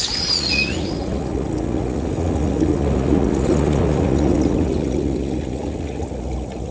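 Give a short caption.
Nature soundscape.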